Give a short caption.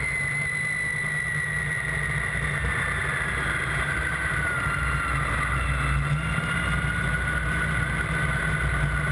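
Snowmobile engine running hard at speed, a steady loud drone with a high whine that slowly sinks and climbs in pitch as the revs change.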